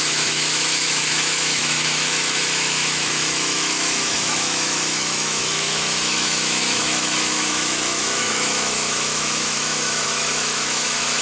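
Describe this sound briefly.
Pressure washer running steadily: a constant engine-like hum with the hiss of the water spray washing vinyl siding.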